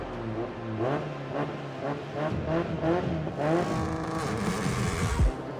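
Rally car engine revving hard through several quick upshifts, the pitch climbing and falling back with each gear change. About three and a half seconds in it gives way to roughly a second and a half of loud rushing noise.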